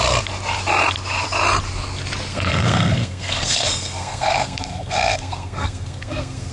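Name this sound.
dog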